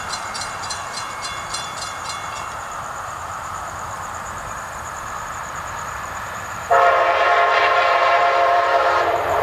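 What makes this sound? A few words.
train horn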